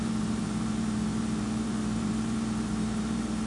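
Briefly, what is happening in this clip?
Steady, even hum of a cine film projector running, with several held tones and no changes.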